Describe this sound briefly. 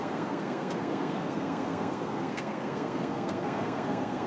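Steady cabin noise inside an Airbus A330 climbing out after takeoff: engine and airflow noise.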